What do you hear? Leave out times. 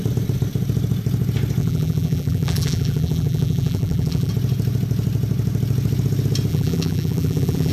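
A 1986 Honda Z50R minibike's small single-cylinder four-stroke engine running steadily, driving a snowblower track through the chain with some light clatter.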